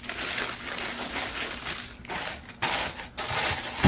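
Clear plastic bag crinkling and rustling in irregular bursts as a model train passenger car is pulled out of it.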